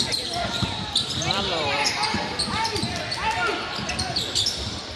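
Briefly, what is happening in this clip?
A basketball being dribbled on a hardwood gym floor.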